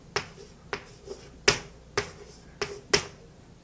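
Chalk tapping on a blackboard while writing, a string of about eight faint, sharp clicks at uneven spacing, roughly two a second.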